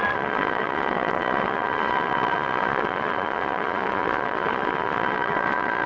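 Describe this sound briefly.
Helicopter turbine engine heard from inside the cabin.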